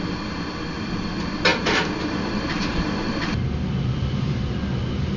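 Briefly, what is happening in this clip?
Kitchen work sounds: scattered clinks and knocks of a rice paddle and a plastic bowl against steel rice cookers and pans over a steady low hum.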